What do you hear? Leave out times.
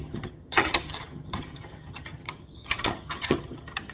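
Irregular plastic clicks and knocks of wiring-harness connectors being pushed into a washing machine's main control board and the plastic control panel being handled.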